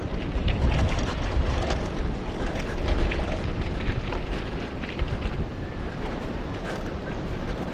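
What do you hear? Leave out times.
Wind rumbling on the microphone of a moving bicycle rider, over a continuous crackle of tyres rolling on a gravel road.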